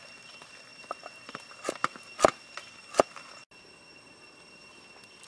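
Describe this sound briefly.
A large knife chopping on a wooden chopping board.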